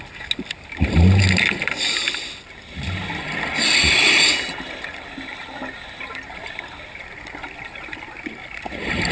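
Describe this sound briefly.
A scuba diver breathing through a regulator underwater.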